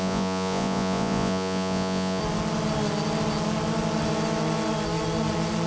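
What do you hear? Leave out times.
Small camera drone's electric motors and propellers buzzing steadily in flight, heard close up from the onboard camera: a loud hum of several tones that waver slightly in pitch over a hiss.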